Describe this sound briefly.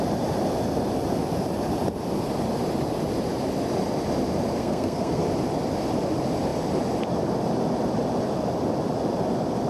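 Whitewater creek rushing over steep rapids and a waterfall: a steady, unbroken rush of water.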